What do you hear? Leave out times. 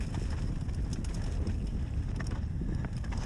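Wind buffeting the action camera's microphone during a fast mountain-bike descent, with the continual rattle and clatter of the bike and its tyres over loose stones.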